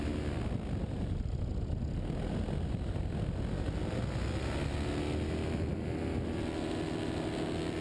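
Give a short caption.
Paramotor engine and propeller running steadily under power.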